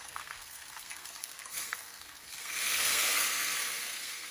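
A tadka of hot oil, fried onions and whole spices poured into simmering daal, sizzling loudly. The hiss swells about two seconds in and dies away over the next two seconds.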